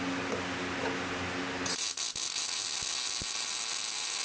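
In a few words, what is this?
welder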